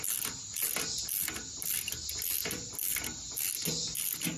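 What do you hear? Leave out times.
Socket ratchet wrench clicking in quick runs of strokes as a bolt is turned in a tractor's rear transmission housing.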